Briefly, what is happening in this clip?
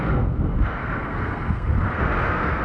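Loud, gusty wind buffeting the microphone of a paraglider pilot's camera in flight, a rushing noise that swells and dips.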